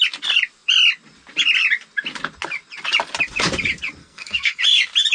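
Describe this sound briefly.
Broiler meat chicks peeping over and over in short, high chirps while they are caught and piled into a carrier, with wing flaps and scattered knocks from the handling.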